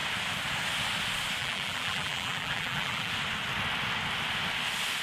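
An 11-inch fountain firework burning, with a loud, steady hissing rush as it sprays sparks.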